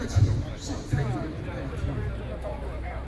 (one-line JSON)
{"title": "Linsen S. Rd., Taipei City - Protest Speech", "date": "2013-10-10 10:48:00", "description": "Processions and meetings, Binaural recordings, Sony PCM D50 + Soundman OKM II", "latitude": "25.04", "longitude": "121.52", "altitude": "12", "timezone": "Asia/Taipei"}